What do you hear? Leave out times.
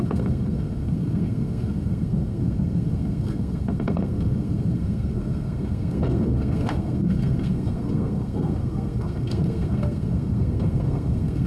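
Passenger train running at speed, heard from inside the carriage: a steady low rumble of wheels on rail.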